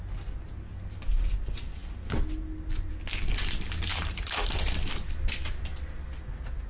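Baseball trading cards being flipped through and slid over one another in the hand: a run of papery slides and flicks, busiest about three to five seconds in, with one sharp tap a little over two seconds in.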